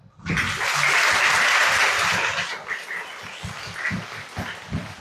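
A crowd of students applauding. The clapping starts about half a second in, is dense at first, then thins to scattered claps and dies away near the end.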